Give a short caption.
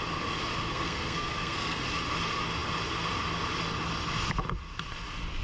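Fishing boat under way: a steady engine drone under wind buffeting the microphone and water rushing past the hull.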